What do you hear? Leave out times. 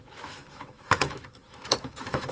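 Plastic interior door trim panel of a pickup being worked loose and lifted off the door: irregular clicks, knocks and rattles of the plastic panel and its clips as it is handled.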